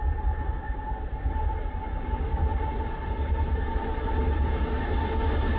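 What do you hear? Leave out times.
Passenger train running past on the line, a loud steady rumble of wheels and engine.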